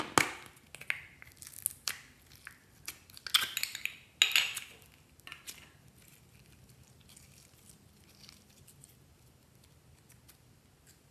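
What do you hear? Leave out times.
A plastic toy capsule ball filled with slime being pried open and the slime squeezed out.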